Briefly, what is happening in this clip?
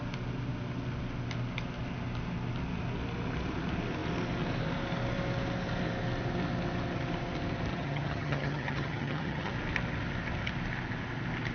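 HO scale model train running past on the layout.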